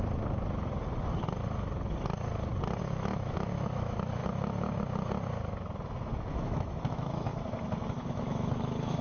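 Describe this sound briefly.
Racing kart engine heard from the driver's seat, with wind noise. It runs hard at high revs and climbs slightly.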